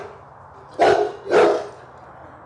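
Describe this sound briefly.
Bull mastiff cross barking repeatedly behind kennel bars, about a dozen deep barks in four short runs. This is the reactive barking of a dog distrustful of a stranger at its cage.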